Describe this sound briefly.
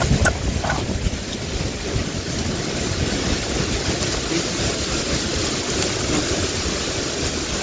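Gas torch flame running steadily, heating a seized ball-joint bolt on the wishbone so that it can be freed.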